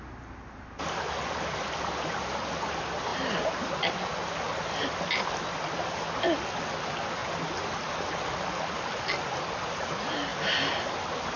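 Steady rush of running water from a stream, starting about half a second in, with a few short high calls scattered over it.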